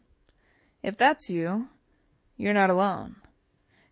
Speech > Solo speech
“Late Night Signal” (radio host / mysterious broadcast / liminal vibes)
A surreal, haunting radio host message for late-night liminal vibes—ideal for analog horror, ARGs, or eerie scene intros.
lateNightScriptscript, mysterybroadcast, radioshow, script